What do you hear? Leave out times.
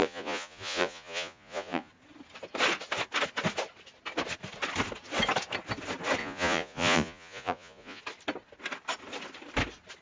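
Irregular clatter and rustling of small objects being handled, picked up and put down while tidying a room by hand.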